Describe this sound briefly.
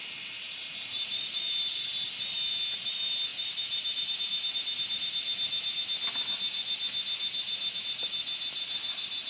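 Forest insects droning, a steady high-pitched buzzing hiss.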